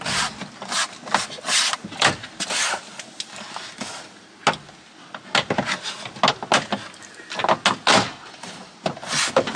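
A Fiat 500's plastic door trim panel being hooked onto the top of the door and pressed into place: a string of irregular plastic knocks and clicks with some rubbing.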